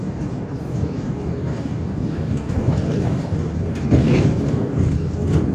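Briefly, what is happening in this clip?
Interior of a MAZ 105.465 city bus: low diesel engine hum with scattered rattles and knocks.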